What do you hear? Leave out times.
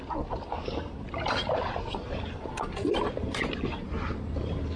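River water sloshing and trickling around an inflatable paddleboard, with scattered clicks and knocks throughout.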